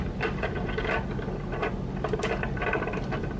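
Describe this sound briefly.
Small plastic LEGO Technic pieces clicking and clattering as they are handled and pressed together.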